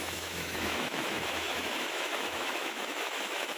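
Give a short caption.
Heavy rain falling steadily, a dense, even hiss of downpour.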